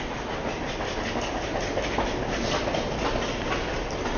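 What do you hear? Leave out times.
Passenger train running on the rails.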